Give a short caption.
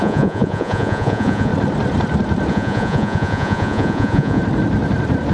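Suzuki GN250's single-cylinder four-stroke engine idling, a rapid even beat of firing pulses heard close to the engine.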